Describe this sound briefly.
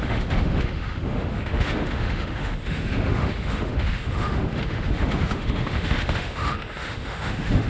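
Mountain bike descending a dirt singletrack at speed: wind buffets the camera's microphone, and the bike knocks and rattles over the bumps of the trail.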